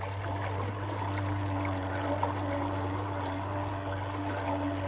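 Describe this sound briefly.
Brushed RC motor spinning a fan blade underwater at full throttle.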